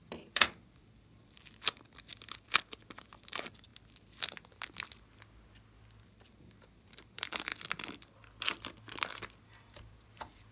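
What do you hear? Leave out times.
Plastic piping bags crinkling and crackling as they are handled and squeezed, pressing soft clay out onto slime in a glass dish.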